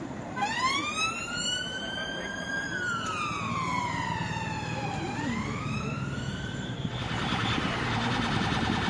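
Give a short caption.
Police sirens wailing.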